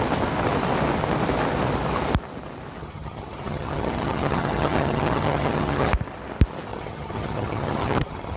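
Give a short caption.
Heavy rain pouring steadily onto grass, puddles and paths.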